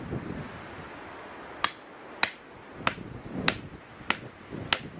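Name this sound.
knocks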